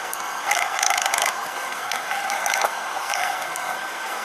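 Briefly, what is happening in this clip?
Crayon scratching and rubbing on paper in short bursts of colouring strokes, with a few light clicks and taps between them.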